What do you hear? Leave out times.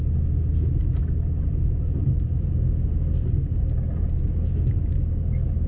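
Steady low drone of a diesel railcar's engine under way, heard from inside the carriage along with rolling wheel noise.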